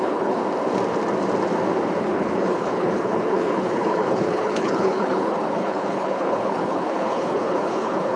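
Steady road and tyre noise of a car driving, with a single sharp click about five seconds in.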